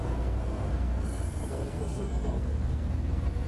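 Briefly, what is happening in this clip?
Loud, steady low rumble of heavy city-centre traffic, a large vehicle passing close by.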